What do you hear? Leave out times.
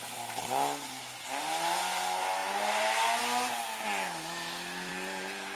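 Historic rally car's engine revving hard through a corner, its pitch rising and falling repeatedly.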